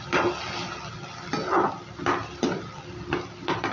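Steel spoon stirring and tossing chopped okra with curd in a kadhai, scraping the pan with several sharp clicks as the spoon knocks against it.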